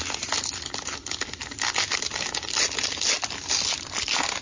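Wrapper of a 2022 Topps Series 2 baseball card fat pack being torn open and crinkled by hand, a dense run of irregular crackles.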